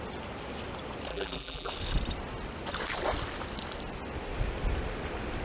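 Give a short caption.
Fast-flowing river running over stones in a steady rush, with wind rumbling on the microphone in gusts.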